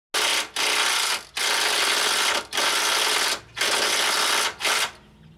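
Handheld power tool running in about six short bursts with brief pauses, stopping about four and a half seconds in.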